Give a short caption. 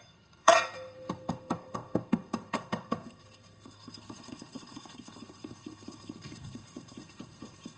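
Flour sifted through a wire-mesh sieve into a stainless steel bowl, the sieve tapped repeatedly with a brief ring of metal.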